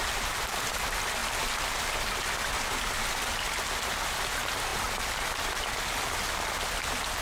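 Steady rain, an even hiss with scattered light drop ticks.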